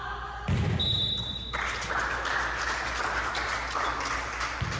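A thud, then a short referee's whistle blast about a second in, followed by a crowd's cheering and chatter in a gym hall, with another thud near the end.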